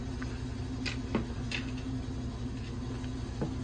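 A few light clicks and taps of a zippered camera case being handled and its lid opened, over a steady low hum.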